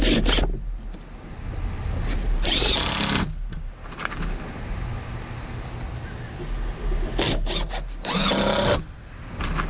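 Cordless drill driving screws into plywood. There are two rounds, each a few short trigger bursts followed by a longer run of about a second: the first near the start and around two and a half seconds in, the second around seven and a half to eight and a half seconds in.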